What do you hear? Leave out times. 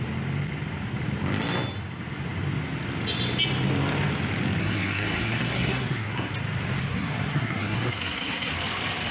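Busy city street traffic: jeepney and other vehicle engines running close by, with people's voices around.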